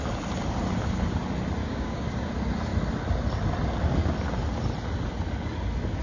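Street traffic: cars rolling slowly past on cobblestones, a steady low rumble of tyres and engines.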